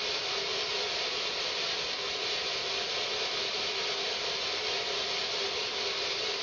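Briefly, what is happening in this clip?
Ghost box, a radio scanning through frequencies, giving out a steady hiss of radio static from its small speaker.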